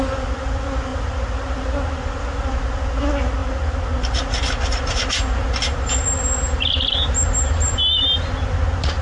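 Honeybees buzzing around an open, full hive. Clicks and scraping come between about three and a half and five and a half seconds in as a frame is worked out of the box, then two short high chirps and a single sharp click near the end.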